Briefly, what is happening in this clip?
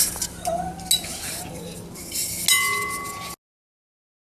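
Metal fork and wire clinking and tapping against a glass beaker as a balancing toy is set on its rim.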